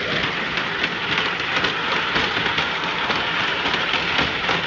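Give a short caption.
Steady clattering, grinding noise with frequent small knocks from a human-powered wooden treadwheel driving a sno-cone ice shaver.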